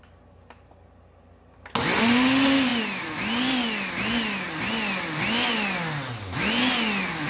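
Countertop blender starting about two seconds in and running on a thick mix of fresh basil and parsley with olive oil. The motor's pitch rises and falls six or seven times as the blades churn the herbs, and it stops near the end.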